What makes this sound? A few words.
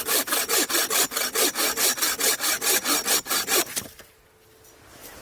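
bow saw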